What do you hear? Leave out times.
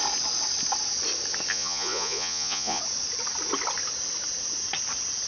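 A big knife chopping through a fish on a wooden board: a handful of sharp, spread-out chops over a steady, high-pitched chorus of insects.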